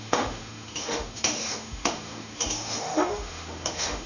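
Metal spatula scraping and knocking against a metal kadai, about two strokes a second, as a thick masala paste with ginger-garlic paste is stirred and fried down in oil.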